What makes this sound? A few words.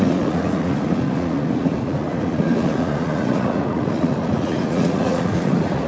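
freight train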